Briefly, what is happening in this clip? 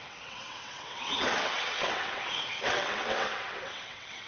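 Indistinct voices echoing in a large hall, mixed with the running of a radio-controlled monster truck driving on a concrete floor. The sound swells and fades irregularly throughout.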